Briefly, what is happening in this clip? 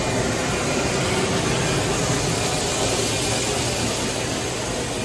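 EVA spiral hose extrusion line running: a steady mechanical hum and hiss with a faint constant whine, the hiss swelling a few times.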